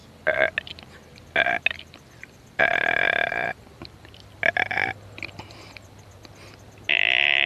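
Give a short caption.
A deer calling.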